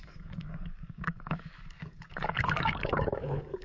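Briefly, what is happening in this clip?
Muffled water sloshing and gurgling heard through a camera held at and under the water surface, with scattered knocks and bumps as it is handled. The sound rises in several louder surges and dips quieter in between.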